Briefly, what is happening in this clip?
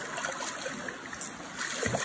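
Hooked steelhead splashing and thrashing in shallow river water close to the bank: irregular sharp splashes over a steady wash of moving water.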